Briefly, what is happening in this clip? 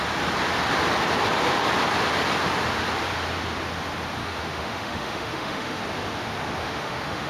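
Ocean surf breaking on a sandy beach.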